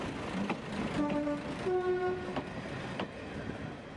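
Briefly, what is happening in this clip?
A first-generation diesel multiple unit running in with its underfloor diesel engines and wheels rumbling on the track.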